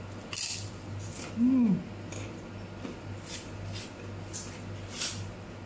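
Crunching of a crisp kerupuk cracker being bitten and chewed, a sharp crunch roughly every second, the loudest about half a second in. A short hummed "mm" comes about two seconds in.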